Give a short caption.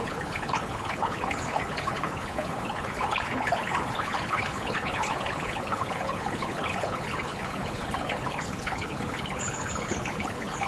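Water trickling and babbling steadily, with many small splashes and drips.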